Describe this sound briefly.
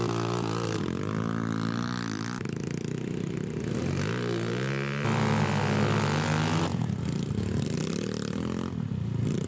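Motoland XR 250 enduro motorcycles, single-cylinder four-stroke 250s, revved hard again and again, the engine note surging up and dropping back several times as the rear wheels spin in deep mud.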